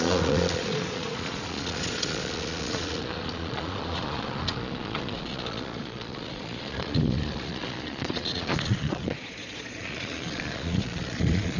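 A bicycle being ridden, with wind rushing over the phone's microphone and scattered rattles and knocks from the bike, a few louder knocks about seven to nine seconds in.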